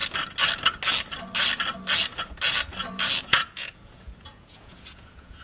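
Hand ratchet wrench turning a nut in quick back-and-forth strokes, about two clicking strokes a second, stopping about three seconds in.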